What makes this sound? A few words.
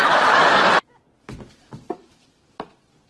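audience laughter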